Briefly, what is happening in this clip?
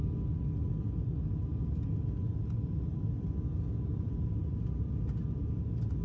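Steady cabin noise of a turboprop airliner in flight: an even, loud low rumble of engines and airflow with a thin steady tone above it.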